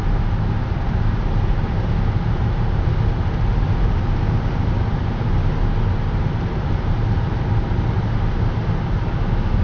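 Road noise inside a car cruising at highway speed: a steady rumble of tyres on pavement and the running engine, heaviest in the low end.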